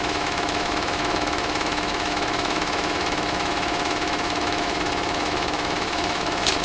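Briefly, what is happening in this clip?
8mm film projector running: a steady mechanical whir with a constant hum, unchanging throughout.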